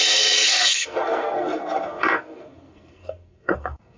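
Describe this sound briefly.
Band saw resawing a wooden block lengthwise.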